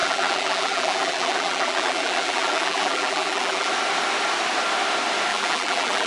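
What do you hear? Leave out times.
The machinery of a small wheat flour mill running: a steady, dense machine noise with a faint high whine that comes and goes.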